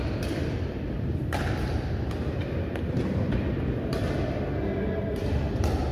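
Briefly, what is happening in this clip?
Badminton rally.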